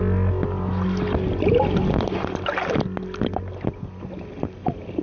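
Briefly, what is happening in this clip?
Sound picked up by a camera held underwater: scattered sharp clicks and ticks over a faint low hum.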